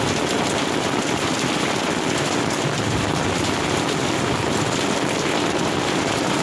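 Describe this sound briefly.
Rain falling steadily on garden foliage and stone paving, an even dense hiss of drops without a break.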